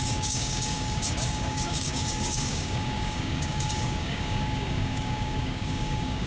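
Steady low roar of engines and rushing air inside an airliner cabin in flight, with a steady high hum over it. A run of light ticks comes through in the first few seconds.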